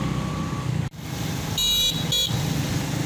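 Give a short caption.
Steady engine and road noise of a motorbike riding on wet streets.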